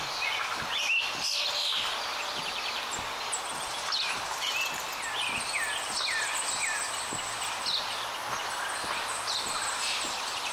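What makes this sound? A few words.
bird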